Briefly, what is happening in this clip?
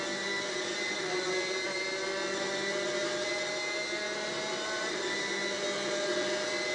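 Two-stroke superkart engine at racing revs, heard from the kart itself.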